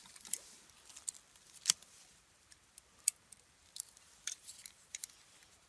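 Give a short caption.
Irregular sharp clicks and taps of a plastic garden hose spray nozzle being handled, its parts and trigger clicking.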